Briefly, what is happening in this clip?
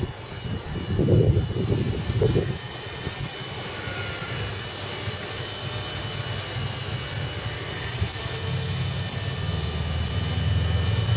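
WLToys V931 AS350 scale RC helicopter in flight: a steady high-pitched whine from its electric motors and three-blade rotor.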